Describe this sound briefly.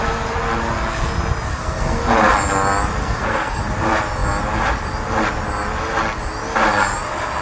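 Electric 450-size RC helicopter (HK-450 PRO V2) flying aerobatics overhead. Its motor and rotor give a steady whine.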